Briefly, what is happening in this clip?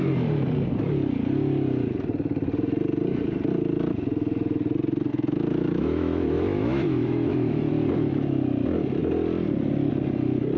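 Yamaha YFZ450R sport quad's single-cylinder four-stroke engine under way, its pitch rising and falling over and over as the throttle is worked on and off.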